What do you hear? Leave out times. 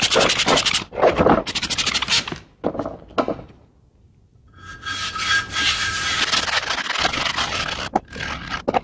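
Stiff brushes scrubbing a rusty steel wheel, in spells of rapid back-and-forth strokes with short pauses between.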